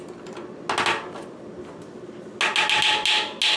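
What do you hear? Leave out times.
Cassette lockring being tightened onto a rear hub with a lockring tool: scattered light metal clicks and taps.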